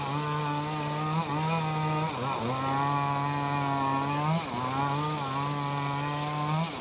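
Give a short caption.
Homemade cart-mounted circular saw ripping mahogany planks.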